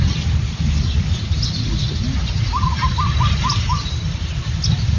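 Birds calling: a quick run of five short rising chirps about midway, with thin high chirps scattered around it. A steady low rumble runs underneath.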